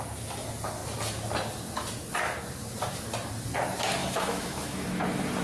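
Irregular knocks and scuffs of a mop working over stair steps, over a faint steady low hum.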